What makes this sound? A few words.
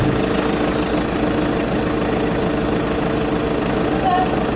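car engine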